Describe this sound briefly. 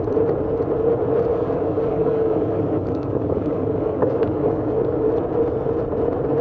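Steady rolling noise of a bicycle riding along a paved street, with a constant mid-pitched hum and a few faint clicks.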